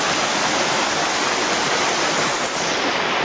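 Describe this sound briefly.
Mountain stream rushing over rocks and small cascades.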